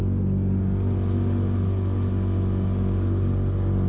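Small boat's outboard motor running at a steady speed while the boat is under way.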